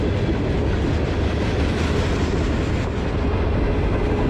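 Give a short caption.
Freight cars of a Canadian National manifest train rolling past close by: a loud, steady rumble of steel wheels on the rails, with a steady tone underneath.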